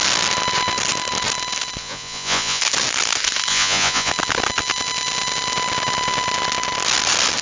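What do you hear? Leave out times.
Electromagnetic interference from a wifi router picked up by a telephone pickup coil: a steady high whine under a dense, buzzing crackle of rapid clicks.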